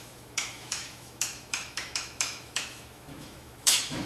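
Chalk writing on a blackboard: a quick, uneven series of short taps and scrapes as symbols are written, with a louder knock just before the end, over a low steady room hum.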